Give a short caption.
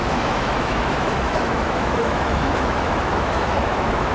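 Steady road traffic noise from vehicles on the surrounding roads and the flyover, an even rumble and hiss with no single vehicle standing out.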